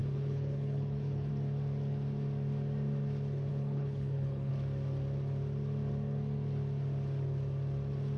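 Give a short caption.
Small tour boat's engine running steadily at cruising speed, with a low, even drone.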